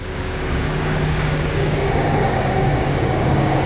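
Steady mechanical hum with a rushing noise, swelling over the first second, and a faint steady higher tone joining about two seconds in.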